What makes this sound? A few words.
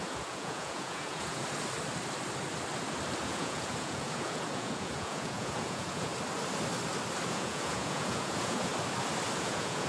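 ocean waves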